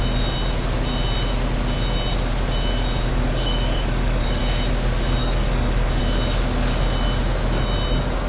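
Warning beeper on a truck-mounted crane sounding a steady repeating beep, a little under two beeps a second, over the steady drone of the crane truck's running engine while the telescopic boom is being worked.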